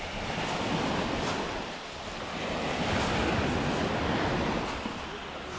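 Sea waves breaking on the shore, the rushing surf swelling about half a second in and again more strongly a couple of seconds later.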